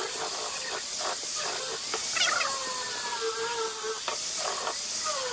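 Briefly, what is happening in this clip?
Angle grinder fitted with a foam-backed sanding disc, running against wood as it sands a box, a steady hiss with a wavering motor pitch.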